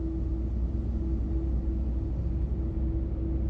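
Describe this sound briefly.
Steady road and engine drone inside a car cabin cruising at expressway speed: a deep low rumble with a faint steady hum above it.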